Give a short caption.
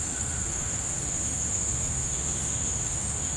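Insects trilling in a steady, unbroken high-pitched chorus.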